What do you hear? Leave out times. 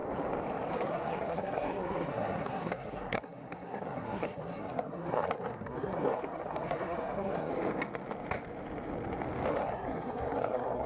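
Skateboard sounds: sharp clacks of tail pops and board landings.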